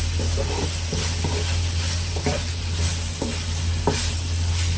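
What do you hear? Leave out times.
Cabbage, bell pepper and chicken sizzling in a nonstick wok while being stir-fried with a wooden spatula.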